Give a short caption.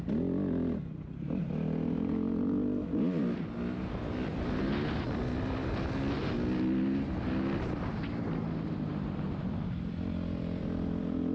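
2014 Suzuki RM-Z250 four-stroke single-cylinder motocross bike under way. The engine pitch climbs and drops again and again as the rider rolls on and off the throttle and shifts gears.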